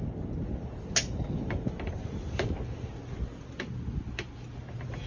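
Irregular sharp metallic clicks and taps of hand tools and engine parts being handled during engine assembly, the loudest about a second in, over a steady low hum.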